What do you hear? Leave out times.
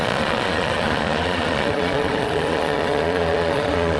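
Approaching passenger train hauled by an E-30 class electric locomotive.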